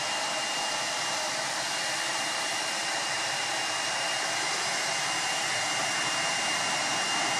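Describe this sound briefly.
Steady whoosh of the Ultimaker 2 3D printer's cooling fans running while it preheats, with a thin high whine that comes and goes.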